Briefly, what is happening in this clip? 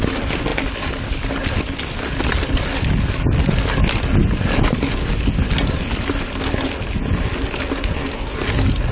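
Niner RIP 9 mountain bike ridden fast down rocky singletrack: a continuous rumble of tyres on dirt, broken by irregular knocks and rattles as the wheels hit rocks and roots.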